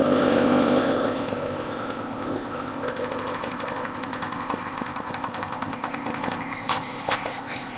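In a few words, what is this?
ATV engine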